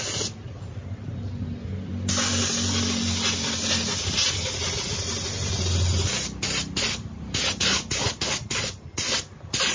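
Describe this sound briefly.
A pressurised spray hissing steadily.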